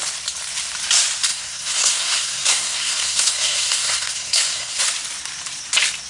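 Dry leaf litter and brush rustling and crackling as a person pushes through forest undergrowth and handles branches, in irregular bursts a few times a second with small twig snaps.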